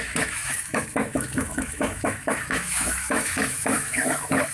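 Metal spoon scraping and knocking against a wok, about four strikes a second, as chili curry paste is stir-fried in hot oil over a light sizzle.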